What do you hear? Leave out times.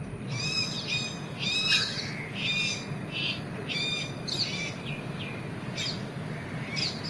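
Birds chirping and twittering over a steady background hum.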